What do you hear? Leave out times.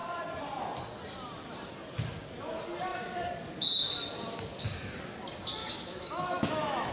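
Basketball being dribbled on a hardwood gym floor, with spectators' chatter around it in a large, echoing gymnasium.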